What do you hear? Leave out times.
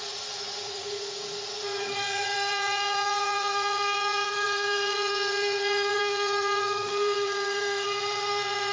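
DeWalt router running at high speed on a desktop CNC machine, cutting a shallow design into a hardwood cutting board: a steady, high-pitched whine throughout, growing louder and higher in three long stretches.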